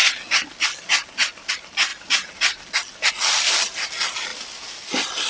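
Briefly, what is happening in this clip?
Hand-pumped spray bottle of temporary hair-colour spray being squeezed rapidly onto long hair.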